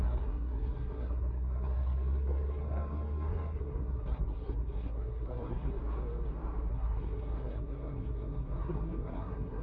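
Low, steady engine and tyre rumble of a car driving at low speed, heard inside the cabin through a dashcam. The rumble swells briefly about one and a half seconds in, then settles.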